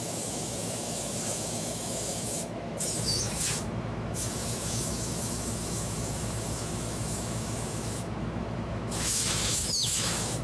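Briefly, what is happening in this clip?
A cheap $10 Harbor Freight airbrush hissing as it sprays paint onto fabric. The spray stops and starts in bursts with short pauses as the trigger is let go.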